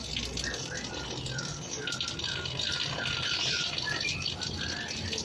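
Lovebirds chattering in an aviary: a dense, high twittering from many birds, with one call repeated about three times a second for several seconds.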